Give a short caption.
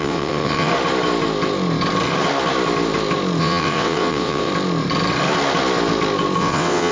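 A 1972 Yamaha G7S's 80cc single-cylinder two-stroke engine running just after a cold start on choke, its speed wavering a little. It is running steadily with the usual two-stroke buzz.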